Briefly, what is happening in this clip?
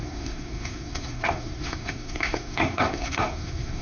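Metal fork clicking and scraping against a ceramic plate in irregular taps, mashing potato in béchamel sauce.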